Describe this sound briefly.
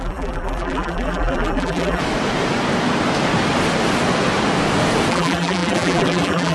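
Hurricane surf and wind: a loud, steady rush of crashing water and gusting air, with no distinct events.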